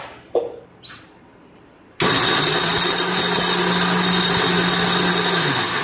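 A few short knocks as the mixer grinder's steel jar and lid are handled. Then the electric mixer grinder runs loudly and steadily for about four seconds, grinding dry dates, cashews, cardamom seeds and sugar, and its hum drops in pitch as it is switched off.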